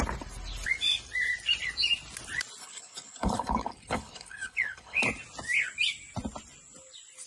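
Small birds chirping over and over in short calls, with several sharp thuds as ripe tomatoes are dropped into a wooden bucket, the loudest about half a second in and about three and a half seconds in.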